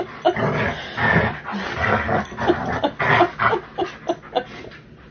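An Alaskan malamute and a Blue Bay Shepherd play-wrestling and vocalising: a quick run of short, pitched dog calls, a few each second, dying down in the last second.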